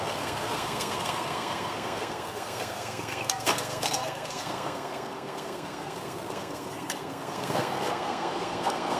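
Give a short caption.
Street-stall cooking: a banana roti frying on a flat steel griddle, with a wooden spatula scraping and occasional sharp knocks of utensils, over steady street traffic.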